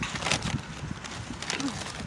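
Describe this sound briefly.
Paper food wrapper rustling and crinkling close to a phone microphone, with clicks and knocks as the phone is handled. Later come sips from a fountain-drink cup through a straw and low bumps of handling.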